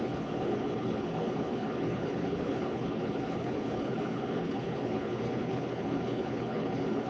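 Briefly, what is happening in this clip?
Propane shop heater running with a loud, steady, unbroken noise.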